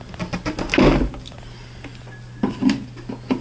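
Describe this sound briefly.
Handling noises on a Brother Window-Matic sewing machine and its wooden cabinet.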